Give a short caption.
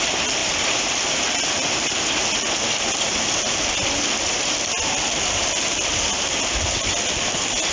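Heavy rain pouring steadily onto a wet stone-paved street, an even hiss with no let-up.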